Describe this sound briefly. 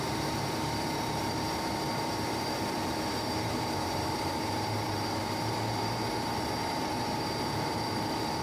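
Haas ST30 CNC lathe turning a metal workpiece: the spindle and cutting tool run with a steady squealing whine over a noisy wash.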